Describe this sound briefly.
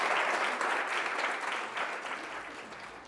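Audience applauding: dense clapping starts almost at once, holds steady.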